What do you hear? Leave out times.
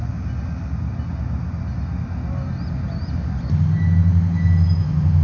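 Florida East Coast Railway diesel locomotives throttling up as the train gets moving, heard from a distance as a low engine rumble.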